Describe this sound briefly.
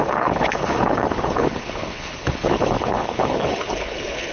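Outdoor background noise picked up by a handheld camera while walking: a low rumble with scattered light clicks.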